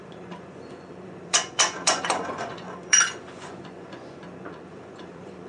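Metal clinking against cookware: four quick sharp clicks a little under one and a half seconds in, then one ringing clink a second later, over a low steady hum.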